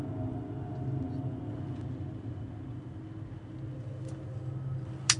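Low, steady rumble inside a car's cabin, with a sharp click about five seconds in.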